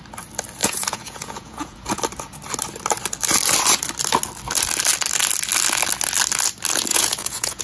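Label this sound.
packaging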